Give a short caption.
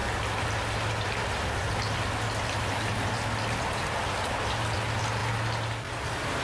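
Steady rain falling, a dense even patter, with a few louder single taps of drops landing close by.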